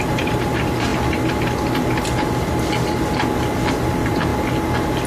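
Soft, irregular clicks and mouth sounds of someone eating noodles with chopsticks from a small bowl, over a faint steady hum.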